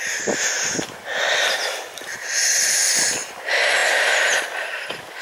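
A person's heavy, wheezy breathing while climbing uphill on foot, about one breath a second, each breath a rushing noise close to the microphone.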